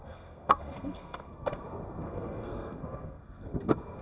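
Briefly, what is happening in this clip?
Stunt scooter wheels rolling over a concrete skatepark surface, punctuated by sharp clacks and knocks of the wheels and deck hitting the ground and ramp edges.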